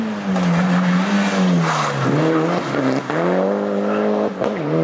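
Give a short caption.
Mitsubishi Lancer Evolution rally car's turbocharged four-cylinder engine driven hard on a special stage, its pitch climbing and dropping again and again with gear changes and lifts.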